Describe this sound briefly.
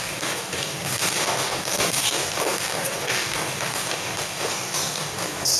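Futsal players running and kicking a ball on an indoor sports-tile court: quick footsteps and ball strikes.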